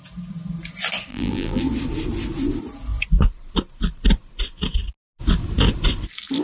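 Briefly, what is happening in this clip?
A metal spatula scraping and crumbling pressed blush powder out of a plastic compact: a string of short crunching, scraping sounds, broken up by a few quick runs of sharp clicks.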